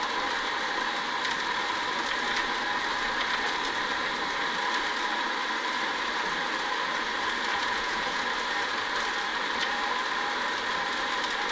Dubingiai, Lithuania, lake Asveja underwater
hydrophone recording of lake/river Asveja. there's construction works of new bridge, so probably we hear some pump or something...
23 May 2020, 17:25